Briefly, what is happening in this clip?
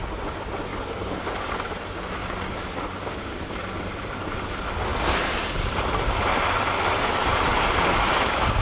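Wind buffeting the microphone of a skier's camera, mixed with the steady hiss of skis sliding on packed snow.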